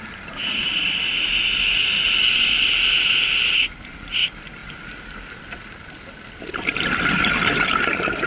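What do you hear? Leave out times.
Scuba diver breathing through a regulator: a steady hiss of air drawn through the demand valve alternating with a rush of exhaled bubbles, about four breaths, with short quiet pauses between them.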